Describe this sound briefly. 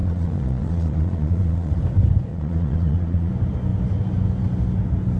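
Car driving along a road: a steady low rumble of engine and tyres.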